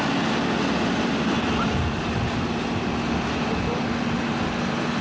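Steady machinery hum under a constant wash of wind and sea noise, heard from a ship's deck.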